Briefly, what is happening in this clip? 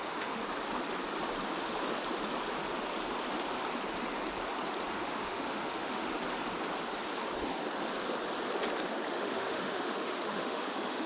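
Shallow mountain stream running over cobbles and rocks in a riffle: a steady rushing of water.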